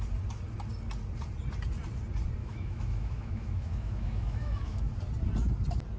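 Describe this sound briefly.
Steady low rumble of a car's interior as it drives slowly, with faint scattered clip-clop of horses' hooves on the road outside.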